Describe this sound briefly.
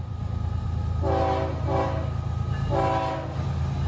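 Florida East Coast Railway freight train approaching, led by GE ES44C4 diesel locomotives: a low engine rumble grows steadily louder.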